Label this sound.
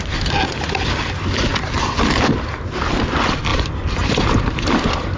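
footsteps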